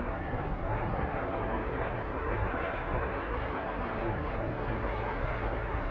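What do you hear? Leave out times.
Airbus A350-900 jet airliner landing.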